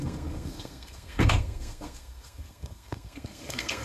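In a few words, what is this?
thump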